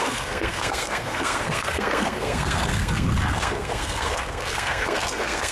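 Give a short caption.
Small wavelets lapping and splashing irregularly in shallow water close to the microphone, with wind rumbling on the mic.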